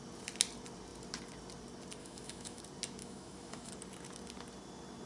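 Scattered sharp clicks and cracks of cockatiels pecking at and cracking hard roasted chickpeas, with one louder crack a little under half a second in, over a faint steady hum.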